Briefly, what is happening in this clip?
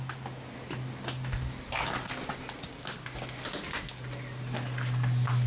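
Footsteps and the clatter and crunch of debris on the floor of an abandoned railway carriage.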